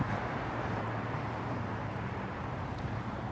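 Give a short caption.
Steady traffic noise.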